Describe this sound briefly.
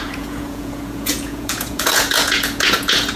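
Thin plastic single-serve corn cups crinkling and crackling as they are peeled open, squeezed and emptied.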